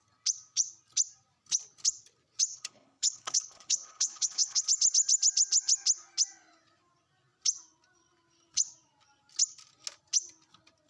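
Male brown-throated sunbird calling to a rival: sharp, high, falling chips. A fast run of about seven notes a second comes a third of the way in, then spaced single chips.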